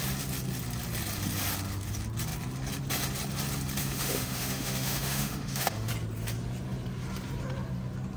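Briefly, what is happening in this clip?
An engine runs steadily.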